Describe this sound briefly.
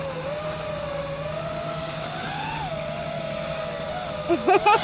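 Whine of the small electric motors and propellers of an FPV quadcopter and a radio-controlled plane in flight, its pitch wandering up and down with throttle.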